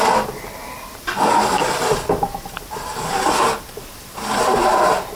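A homemade tin-can gasifier stove being handled and turned, its metal cans rubbing and scraping softly against the hand and counter four times.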